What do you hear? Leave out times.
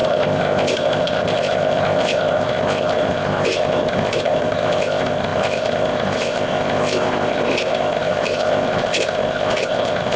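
A bicycle rolling along a road: a steady rush of tyre and wind noise, with many small rattles and clicks over bumps in the surface.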